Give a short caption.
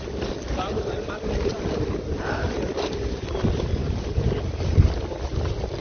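Uneven low rumble of wind buffeting the microphone outdoors, with faint street sounds.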